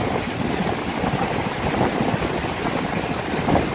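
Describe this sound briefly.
Breaking ocean surf and wind rushing across the microphone, a steady noise.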